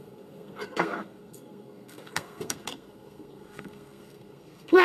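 Metal spoon clinking against a cereal bowl a few times, then a short, loud vocal sound right at the end.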